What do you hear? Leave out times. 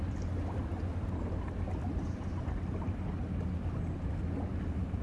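Diesel engines of two inland tanker vessels running under way, a low, steady drone with an even hum and a faint wash of water.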